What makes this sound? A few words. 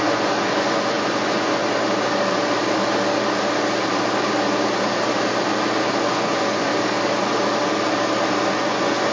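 milling machine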